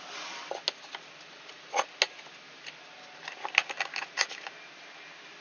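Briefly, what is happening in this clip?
Cherry boards being set down and pushed together on steel pipe clamps: scattered light knocks and clicks of wood against the metal pipes.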